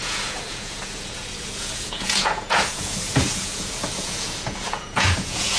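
Protective paper being peeled back and handled on a diamond painting canvas: soft rustling with several sharp paper crackles, a cluster about two seconds in and another about four and a half seconds in.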